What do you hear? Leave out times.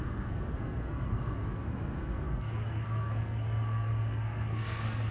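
Steady drone of the Schulpengat car ferry's engines and machinery heard from inside the ship, a low hum under a faint high whine.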